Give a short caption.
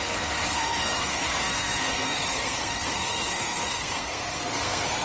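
Homemade band sawmill running and sawing through a large hollow teak log, a steady noisy sawing sound with a faint squeal.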